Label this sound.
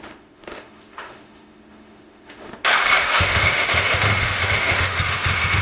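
motorcycle engine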